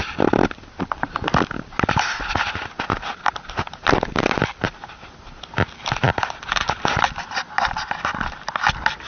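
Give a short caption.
Irregular crunching and scraping close to the microphone: footsteps on gravelly dirt and rubbing on the camera as it is carried.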